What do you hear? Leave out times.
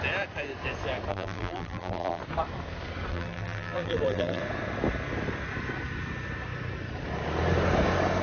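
Motor scooter engine running steadily under way, with wind rushing over the microphone.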